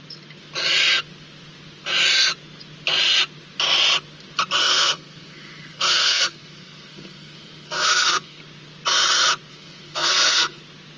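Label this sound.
barn owl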